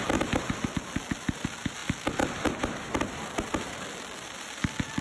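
Consumer fireworks bursting overhead: a rapid string of sharp pops and crackles, several a second, that thins out for a moment about three and a half seconds in and then picks up again.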